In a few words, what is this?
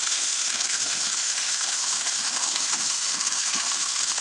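water fountain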